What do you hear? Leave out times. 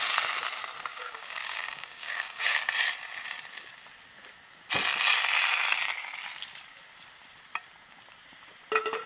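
Butter sizzling in a small frying pan, coming and going in spells.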